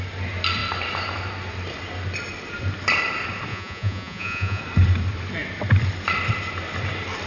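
Two competition kettlebells being cleaned and jerked over and over in a long cycle set: irregular dull thumps as the bells land in the rack and drop, with voices in the background.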